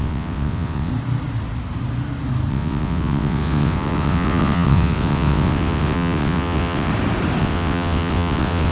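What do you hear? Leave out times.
Busy road traffic: cars and heavier vehicles passing continuously.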